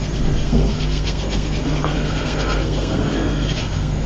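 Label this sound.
paintbrush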